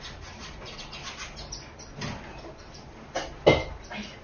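Male Gouldian finch singing: a run of faint, very high, rapid clicking and buzzing notes, with a sharper, louder sound about three and a half seconds in.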